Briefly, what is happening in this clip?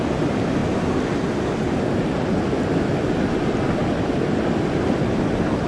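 Water pouring over a river weir, a steady rush without breaks.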